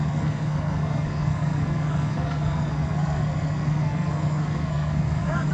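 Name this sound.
voices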